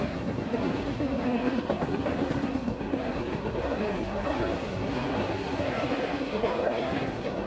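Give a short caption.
Double-stack intermodal well cars loaded with shipping containers rolling steadily past on the rails. Their wheels make a continuous rumble with a stream of clicks.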